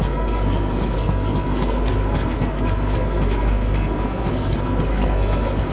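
Steady mechanical running noise from a machine tool's coolant sump and its pump, a low rumble with a constant steady tone, while the coolant churns and bubbles at the surface with a fast, irregular crackle of small ticks.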